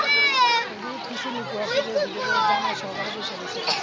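Several children's voices, high-pitched, calling and chattering over one another, loudest in the first second.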